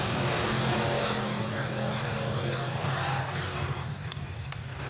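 Dirt-track B-Mod race car engine running, a steady low drone with a wavering pitch that eases off about four seconds in. A few sharp clicks near the end.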